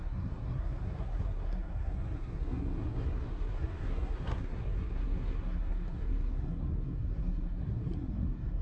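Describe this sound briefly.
Wind buffeting a handlebar-mounted GoPro microphone over a steady low rumble from an electric scooter riding on pavement.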